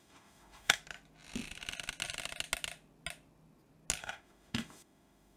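Close crackly rustling of stiff green fabric being rolled and pinched between the fingers, with a sharp click about half a second in and three shorter sharp crackles later on.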